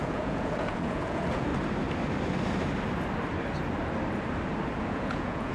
N Moore St, New York, NY, USA - Tribeca Skatepark, Pier25
Tribeca Skatepark, Hudson River Park Pier 25
21 June 2019, ~15:00